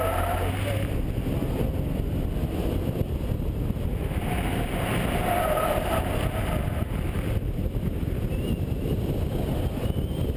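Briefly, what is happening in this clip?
2010 Chevrolet Camaro V6 driven hard through an autocross course.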